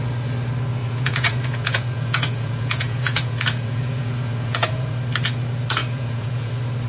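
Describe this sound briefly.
Key presses on the IBM PC XT's keyboard.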